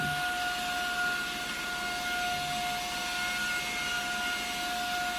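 Vacuum cleaner running steadily, a constant high whine over rushing air.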